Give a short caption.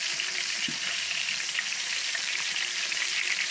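Small lambari fish frying in hot oil.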